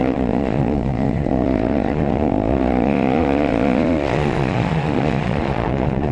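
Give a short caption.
Dirt bike engine at close range on a trail ride, the revs climbing and dropping over and over as the rider works the throttle and shifts.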